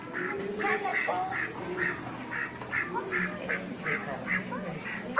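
Soft, evenly spaced short calls, about two or three a second. Near the end a rooster breaks in with a loud crow.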